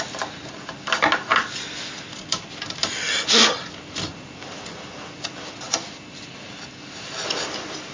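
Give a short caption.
Metal parts of a Makita belt sander's gearbox clicking, knocking and scraping as they are handled and the gearbox cover is worked back onto the greased housing.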